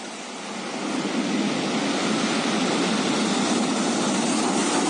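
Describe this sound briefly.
Sea waves surging and breaking into a narrow rocky inlet: a continuous rush of surf and foam that swells and ebbs in slow washes.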